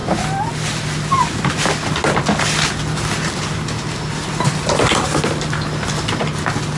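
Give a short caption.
Clicks, knocks and rustling from a plastic pet toilet tray and its sheet being handled on a plastic tarp.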